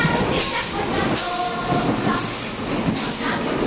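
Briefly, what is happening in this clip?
Narrow-gauge steam locomotive and its coaches running slowly past.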